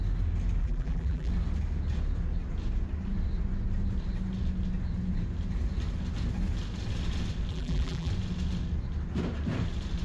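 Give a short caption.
A bus in motion, heard from on board: a steady low engine rumble and drone, with a few knocks and rattles from the body.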